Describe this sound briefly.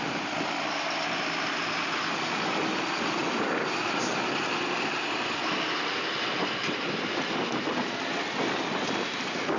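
Tractor hauling a sugarcane haulout bin drives past at close range, its diesel engine running steadily.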